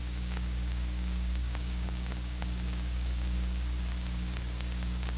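Background noise of an old film soundtrack: a steady low hum under an even hiss, with a few faint, scattered clicks.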